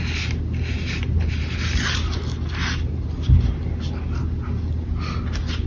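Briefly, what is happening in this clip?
Paintbrush bristles brushing paint onto a paper plate: faint, repeated short swishing strokes over a steady low hum.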